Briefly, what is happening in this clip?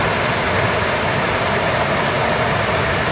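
Water pouring over a concrete weir: a steady, unbroken rush of falling water.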